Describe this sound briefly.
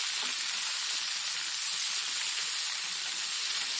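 Sukkan keerai greens, small onions and garlic sizzling in oil in a nonstick pan as the leaves wilt, stirred with a wooden spatula: a steady hiss.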